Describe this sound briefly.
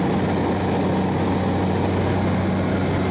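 Steady drone of a small jump plane's engine and propeller in flight, heard from inside the cabin, with people's voices talking indistinctly over it.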